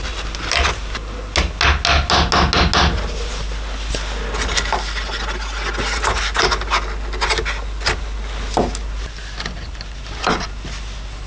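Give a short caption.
Hand tools working an old leather knife sheath: a small blade scraping and cutting through its stitching.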